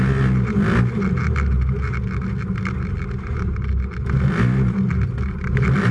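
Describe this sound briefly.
Racing UTV engine heard from inside the cab, revving up and easing off again and again as the throttle is worked.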